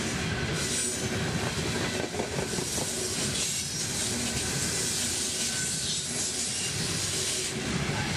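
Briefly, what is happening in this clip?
Long string of freight coal hopper cars rolling past close by: a steady rumble of steel wheels on rail, with clacking over the rail joints and occasional wheel squeal.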